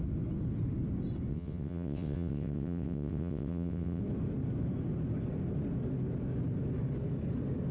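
Steady low rumble of an Airbus A330-200 cabin in flight: the engines and rushing air heard from inside the passenger cabin.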